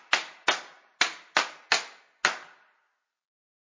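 Seven sharp percussive hits in an uneven rhythm over about two and a half seconds, each ringing out briefly: an outro sting.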